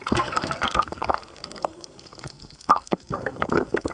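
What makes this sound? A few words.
water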